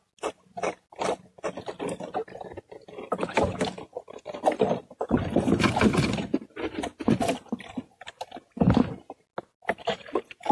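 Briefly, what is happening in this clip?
Irregular knocks, taps and scrapes against the hull of a small wooden fishing boat as a fisherman works a handline, taking fish off the hook and handling line and bait. A few louder thumps are spread among the clicks.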